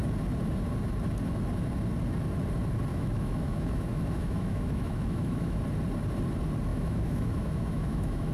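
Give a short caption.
Boeing 737 cabin noise heard from a window seat.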